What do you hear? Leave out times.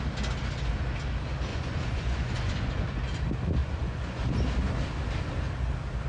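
Coal hopper cars of a freight train rolling past close by, with wheels clacking over the rail joints.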